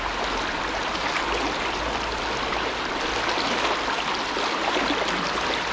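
River current rushing and rippling past in a steady wash of water noise.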